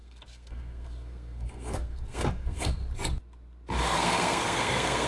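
Clicks and knocks of a sanding belt and belt-guide attachment being fitted onto a Work Sharp Ken Onion Elite knife sharpener, then about three and a half seconds in its electric motor switches on suddenly and the fine abrasive belt runs steadily.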